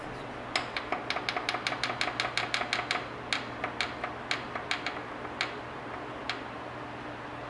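Sharp metallic clicks starting about half a second in, four or five a second at first, then thinning to single clicks: the loose number 6 connecting rod of a 1976 Corvette's Chevrolet 350 small-block V8 being rocked by hand on its crankshaft journal. The play is the sign of a worn-out rod bearing, the source of the engine's knock.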